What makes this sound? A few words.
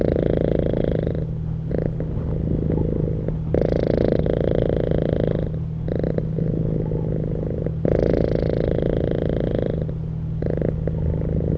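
cat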